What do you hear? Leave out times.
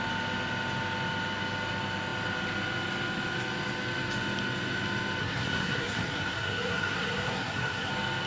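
Boeing 767 cabin noise: a steady jet engine and airflow hum with several steady tones.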